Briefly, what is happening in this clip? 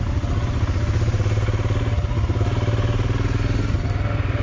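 Royal Enfield Himalayan's single-cylinder engine running at a low, even throttle while the bike is ridden slowly over wet, soft ground.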